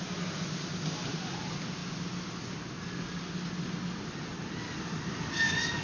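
Escape-Mattress SOLO evacuation mattress dragged across a hospital floor with a patient on it: a steady hiss of the mattress sliding on the floor, with a brief high squeak near the end.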